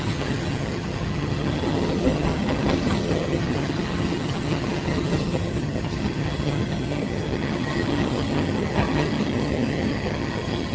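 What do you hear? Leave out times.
Freight train cars rolling past on the track.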